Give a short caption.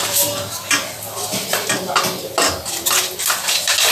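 Silicone pastry brush dabbing melted ghee onto galash (phyllo) sheets in an aluminium tray.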